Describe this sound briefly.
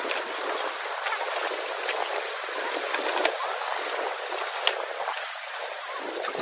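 Small waves lapping at the edge of a shell-and-gravel beach: a steady wash of water with a few faint clicks.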